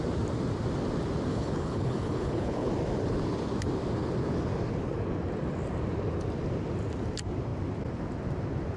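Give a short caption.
Steady wind noise buffeting the microphone, a low rumbling rush that holds level throughout.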